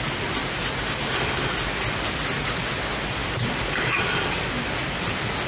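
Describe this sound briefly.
Razor blade cutting and shaving spun deer hair on a fly: a run of faint crisp ticks, with a few sharper clicks here and there.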